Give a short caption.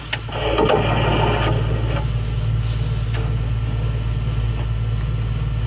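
Epson P4900 inkjet printer running during a print, a steady low hum.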